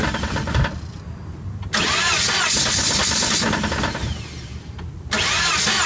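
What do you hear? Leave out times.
1998 Volvo V70 T5's turbocharged five-cylinder engine being cranked over by its starter in five attempts with short pauses between them.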